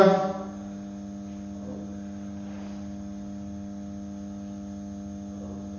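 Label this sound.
mains hum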